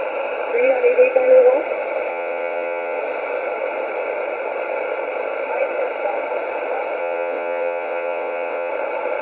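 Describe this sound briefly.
SELCAL selective-calling tones over an HF upper-sideband air-traffic channel, heard through a shortwave receiver.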